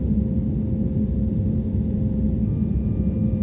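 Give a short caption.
Steady roar of airflow and turbofan engines inside the cabin of an Embraer E175 jet airliner in flight.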